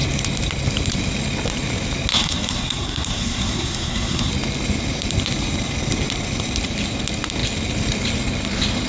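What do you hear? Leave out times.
Wood fire crackling, with sharp pops at irregular intervals over a low rumble of flames.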